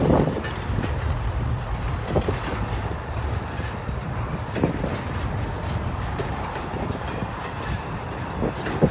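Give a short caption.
Double-stack intermodal freight train's container well cars rolling past.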